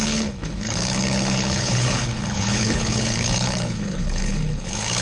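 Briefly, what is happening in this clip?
Compact demolition derby car's engine, heard from inside its stripped cabin, revving up hard and dropping back again and again as the driver works the throttle and shifter during the derby.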